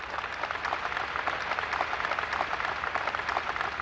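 Large audience applauding, a dense, steady clatter of many hands clapping.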